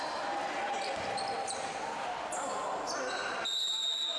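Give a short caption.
Basketball game in a gym: sneakers squeaking on the hardwood court, a ball bouncing, and voices chattering in the echoing hall.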